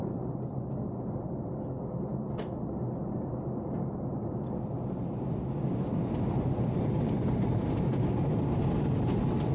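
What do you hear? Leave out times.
Steady cabin noise of a jet airliner in flight: the constant rush of engines and airflow heard from a window seat.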